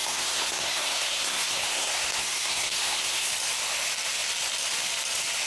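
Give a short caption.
Small raw prawns (chingri) sizzling steadily in hot oil in an aluminium kadai, with scattered sharp pops of spattering oil. A spatula stirs them, scraping against the pan.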